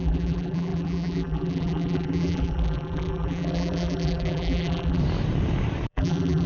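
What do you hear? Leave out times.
Steady low rumble of a motorbike ride along a town road: engine running with wind noise on the microphone.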